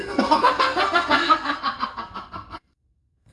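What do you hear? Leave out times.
A person laughing.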